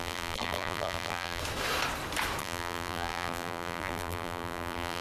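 A few light metallic clicks and taps as the turbocharger's oil feed line and its fitting are handled by hand, over a low steady hum.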